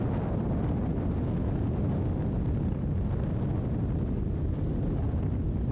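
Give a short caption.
Freefall wind buffeting the camera microphone: a loud, steady rush, heaviest in the low end.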